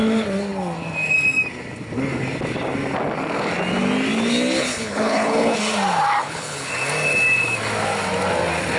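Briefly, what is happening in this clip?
Mk2 Ford Escort rally car's engine revving hard, its pitch climbing and dropping back over and over through the gear changes, with a few short tyre squeals.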